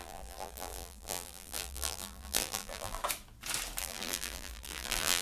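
Transparent plastic foil crackling and crinkling as a utility knife slits it open and hands pull at the sleeve. A run of quick crackles that is loudest near the end.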